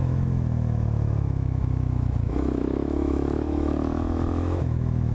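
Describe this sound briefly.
Suzuki DR-Z400SM supermoto's single-cylinder four-stroke engine running at freeway speed, heard from on the bike, with wind noise.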